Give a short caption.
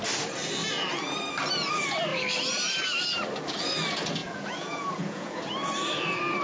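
Many kittens meowing over one another, with short high mews that rise and fall and overlap constantly.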